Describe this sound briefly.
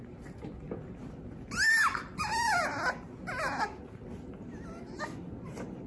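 French bulldog puppies yelping and whining in short, high cries that rise and fall in pitch.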